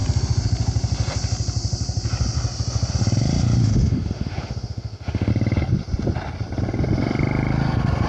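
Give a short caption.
A Bajaj Kawasaki 4S Champion's single-cylinder four-stroke engine running at low speed under a learner's throttle, its note swelling and easing as the bike passes, turns and rides off.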